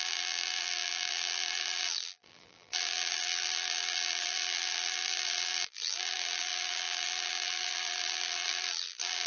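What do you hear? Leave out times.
Metal lathe running with a brass rod spinning in its chuck while it is drilled and turned: a steady machine whine with several held tones.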